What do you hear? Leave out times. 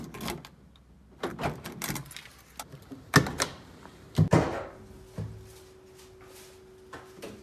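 Household handling sounds: a string of knocks and clicks, with a steady hum under them for a while.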